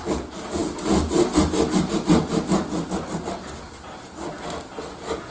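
Bread knife sawing back and forth through a loaf of homemade bread, the blade rasping through the crust in quick strokes, several a second, that fade out about halfway through as the slice comes free.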